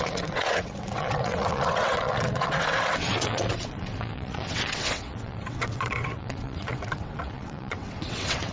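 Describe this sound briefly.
Toy garbage truck's wheels rolling and scraping over a concrete step in several pushes, with a few sharp clicks and knocks.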